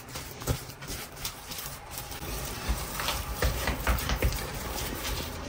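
A spatula stirring a thick coconut and sugar mixture in a metal saucepan: faint, irregular scrapes and soft knocks against the pot.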